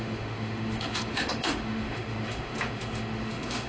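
Scattered light clicks and taps of a small screw and screwdriver being worked into a foam RC airplane's fuselage: a quick cluster of clicks between one and two seconds in, then a few single ones, over a steady low hum.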